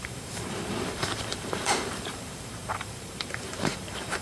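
Scattered small metal clicks and scrapes as needle-nose pliers bend back the crimped tabs on the metal can of a Makita FD02 drill's DC motor, with one sharper click about two seconds in.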